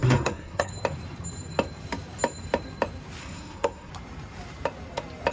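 A run of sharp knocks and clicks, irregular at about two or three a second, from a fish cutter's knife striking a wooden chopping block. A few of the knocks carry a short metallic ring.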